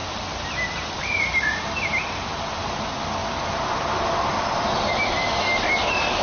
Soundscapes > Nature
forest birds Axelfors
nature soundscape original recording, birds chirping in the afternoon under setting sun in Summer Solstice in the forest close to motorway, Axelfors, Scandinavia
afternoon, ambience, ambient, Axelfors, birds, field-recording, forest, nature, scandinavia, soundscape, village, wilderness